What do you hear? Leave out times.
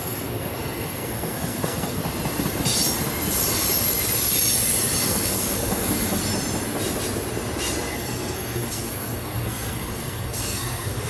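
Double-stack intermodal freight train's container well cars rolling past: a steady rumble of wheels on rail, with high-pitched wheel squeal that comes and goes and occasional short knocks.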